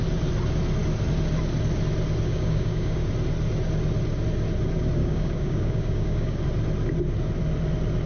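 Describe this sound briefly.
Harley-Davidson V-twin motorcycle engine idling steadily, heard from the bike itself, with a deep, even idle.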